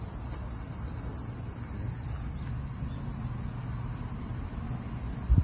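Steady, high-pitched chorus of summer insects, an even shrill hiss throughout, with a few low thumps near the end.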